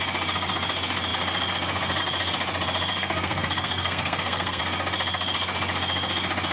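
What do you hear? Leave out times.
Water well drilling rig drilling: a rapid, steady hammering over the constant low hum of its engine, with no change in pace.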